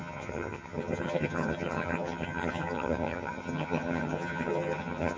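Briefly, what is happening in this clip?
Scuba regulator breathing underwater.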